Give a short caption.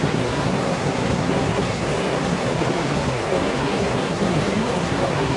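Shallow rocky stream running over stones and small riffles, a steady, even rush of water.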